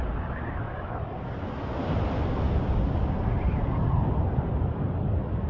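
Deep, steady rumbling of the Litli-Hrútur crater at Fagradalsfjall erupting as lava spatters and fountains, growing somewhat louder about one and a half seconds in.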